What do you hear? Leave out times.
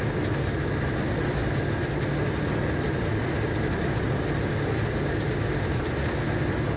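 John Deere 2056 combine harvesting wheat: the header's auger and reel turning as the crop is cut, over the combine's engine, a steady, unchanging mechanical noise with a low hum and a faint high whine.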